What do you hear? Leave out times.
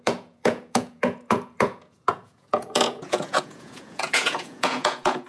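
A series of sharp taps with a short ringing after each one.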